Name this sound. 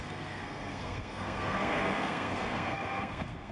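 train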